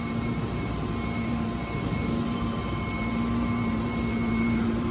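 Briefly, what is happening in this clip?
Hydraulic scrap-metal baler's power unit running steadily: an electric motor and hydraulic pump hum with a thin high whine.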